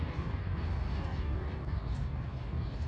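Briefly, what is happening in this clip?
Outdoor background: a steady low rumble, with many faint, short, high chirps scattered through it.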